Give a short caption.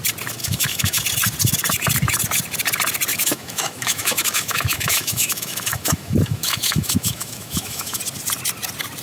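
Scattered light scrapes, rubs and clicks from a dirty Stihl MS170 chainsaw being handled on a sheet-metal tray.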